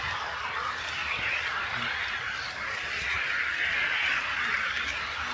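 HO-scale model of an EF81 electric locomotive running along KATO Unitrack: a steady rolling hiss of metal wheels on the rails.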